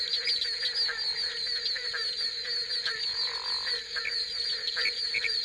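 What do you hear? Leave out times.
Mixed chorus of about eleven frog and toad species calling at once, among them barking treefrogs. It is a dense, continuous din of rapid calls.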